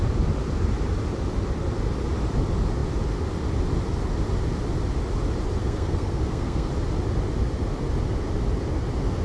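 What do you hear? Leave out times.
Water released through dam floodgates opened to twelve feet, rushing and churning in a steady, loud roar with no let-up.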